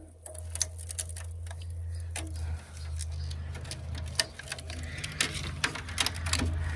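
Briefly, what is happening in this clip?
A steel bar clicking and scraping irregularly against the copper end windings of a large generator stator as a hole is worked through them.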